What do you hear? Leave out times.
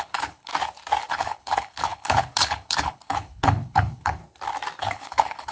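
Wire whisk beating eggs with oil and sugar in a plastic bowl, a rapid run of clicks as the wires strike the bowl.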